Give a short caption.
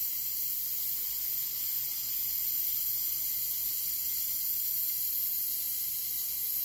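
Sandblasting nozzle fed from a portable blast pot, blasting abrasive through a stencil to cut letters into a granite gravestone: a loud, steady hiss.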